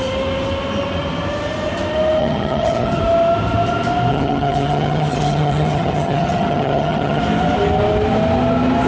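Mitsubishi GTO-VVVF inverter and traction motors of a Keikyu 1500 series train whining as the train accelerates away from a station, heard from inside the passenger car. After a short knock at the start, several tones rise slowly in pitch and grow louder, and near the end the pitch steps down to a new, lower tone.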